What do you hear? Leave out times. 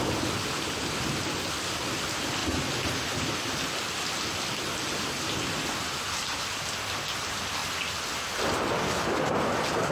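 Steady rain falling on paving and garden leaves.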